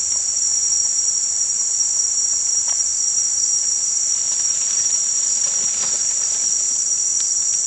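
Steady, high-pitched chorus of forest insects, a continuous even drone.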